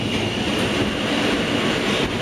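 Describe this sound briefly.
NYC subway R160A car heard from inside, running at speed through a tunnel with a steady rumble and clatter of wheels on rail.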